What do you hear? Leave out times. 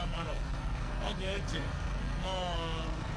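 Several people talking and calling out over a loud, steady low rumble.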